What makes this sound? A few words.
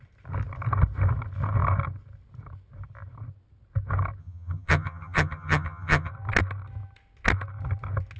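paintball gun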